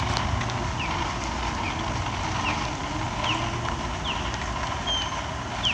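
Small wheels rolling on asphalt from a self-balancing hoverboard and RipStik caster boards: a steady low rumble. There is one sharp click just after the start, and a few short, falling chirps scattered through.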